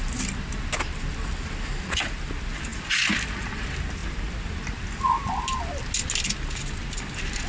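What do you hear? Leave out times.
Cats meowing faintly.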